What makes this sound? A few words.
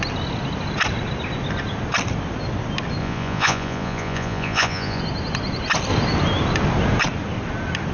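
ferro rod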